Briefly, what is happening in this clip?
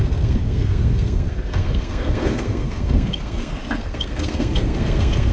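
Ride noise of a mountain bike on a trail: gusty wind rumble on the microphone over the tyres' rolling noise, with a few sharp rattles from the bike.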